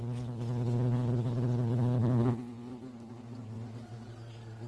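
Hornets buzzing around their nest: a low, steady buzz with several overtones, loud while one hovers close by, then dropping about two and a half seconds in to the fainter buzz of the others.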